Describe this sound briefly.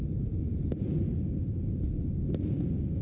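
Fireworks display: aerial shells bursting in an irregular string of bangs and crackles over a constant heavy low rumble.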